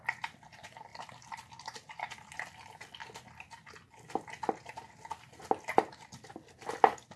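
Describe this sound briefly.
A dog eating soft brown rice with vegetables and egg from a bowl: continuous wet, irregular chewing and lip-smacking, with a few louder sharp smacks and clicks now and then.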